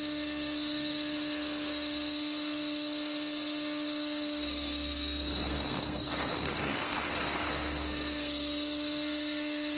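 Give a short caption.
Electric RC helicopter (Trex 600E Pro) heard from its onboard camera: the motor and rotor make a steady high whine.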